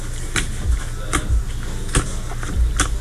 Fish flopping on land